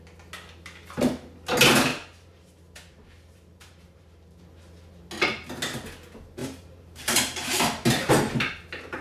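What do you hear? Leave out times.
Washing up at a stainless-steel kitchen sink.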